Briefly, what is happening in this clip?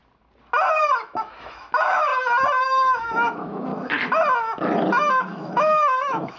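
A chihuahua barking and tussling with a rubber chicken, the toy squawking in quick repeated calls, some short and some drawn out and falling in pitch.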